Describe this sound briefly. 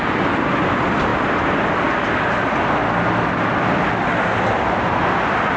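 Steady noise of heavy expressway traffic, with a CTA Blue Line rapid-transit train running along the rails beside it.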